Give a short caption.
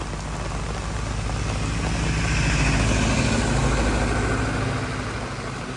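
Heavy rain falling steadily, pattering on the ground and surfaces.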